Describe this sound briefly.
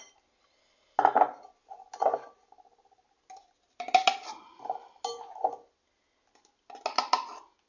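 Kitchen utensils and dishes clinking and knocking against each other in a series of separate clinks, some with a short ring.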